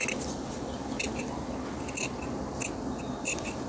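Tailoring scissors snipping through blouse fabric, about five short snips a second or less apart.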